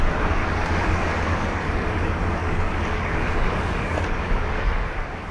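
Rolls-Royce Trent XWB engines of an Airbus A350-1000 on its landing roll-out: a deep, steady jet rumble that grows fainter and fades away near the end.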